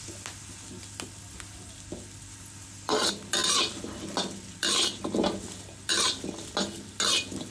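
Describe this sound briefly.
Metal spatula scraping and tossing whole shallots, garlic cloves and chilies around a wok in quick, repeated strokes over a low sizzle. They are being dry-roasted until the skins char.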